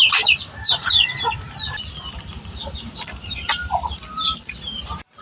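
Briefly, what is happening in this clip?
Small birds chirping.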